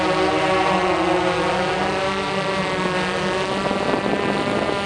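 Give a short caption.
Tarot X8 octocopter's motors and DJI 1552 propellers whirring in flight, a steady hum of many tones.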